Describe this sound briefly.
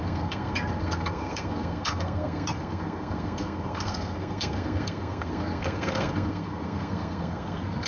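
Irregular sharp metal clinks and clanks as rotisserie chickens are worked off steel spits with tongs onto a metal tray, over a steady low hum.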